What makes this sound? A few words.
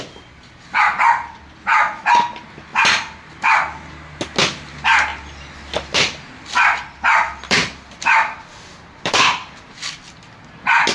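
dog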